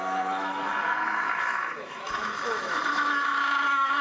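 Wordless vocal sound poetry: a man's voice holding steady droning tones. About two seconds in it breaks into a rougher stretch with sliding pitch, then the drone resumes.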